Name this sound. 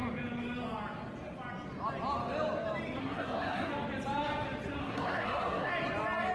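shouting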